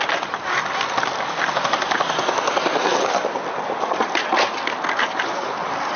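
Outdoor ambience of a city square with people about: a steady noisy hiss full of frequent small clicks, knocks and scrapes.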